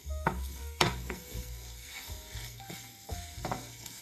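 A spatula stirring crumbled tofu scramble in a frying pan: irregular scrapes and taps against the pan, about eight in all, a few with a brief ring, over a faint frying sizzle.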